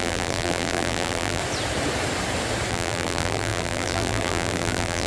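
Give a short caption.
Steady, even rushing noise outdoors, with faint short high chirps now and then.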